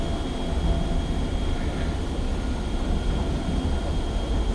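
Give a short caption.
Irish Rail 8100 class DART electric multiple unit heard from inside its passenger carriage while running: a steady rumble of wheels on the track under a high motor whine.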